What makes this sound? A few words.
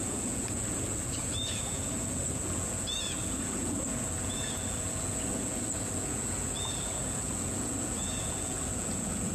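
killdeer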